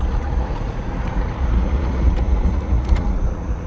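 Wind buffeting an action camera's microphone: a dense rushing rumble that rises and falls, with a few faint clicks in it.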